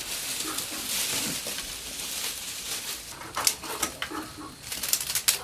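A steady hiss with several sharp metal clicks and knocks, most of them in the second half, from a wok heating over a stove fire and metal tongs against it.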